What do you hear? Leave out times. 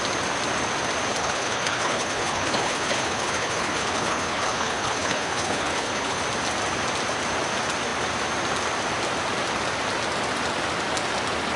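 Steady heavy rain, an even hiss peppered with sharper individual drop hits.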